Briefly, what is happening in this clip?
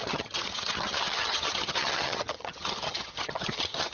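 Irregular crinkling and rustling of a foil Mylar pouch and a plastic zip-top bag, with dry freeze-dried rice grains rattling inside as they are shaken down and handled.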